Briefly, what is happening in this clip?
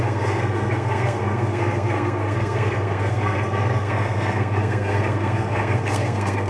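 Electric meat grinder running with a steady low motor hum.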